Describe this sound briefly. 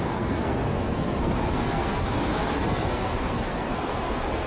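Ocean surf breaking and washing over the boulders of a rock jetty, a steady rush of white water that slowly dies down.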